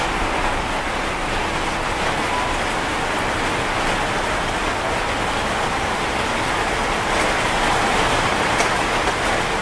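Heavy rain pouring steadily onto sheet-metal roofing, an even, unbroken hiss.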